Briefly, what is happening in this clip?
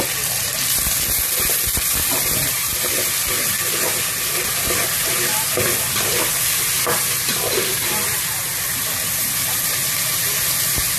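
Chopped onion and garlic sizzling in hot oil in an aluminium pot.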